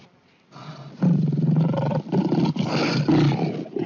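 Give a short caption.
Lion roaring: a series of deep, loud roars and grunts in two long bouts.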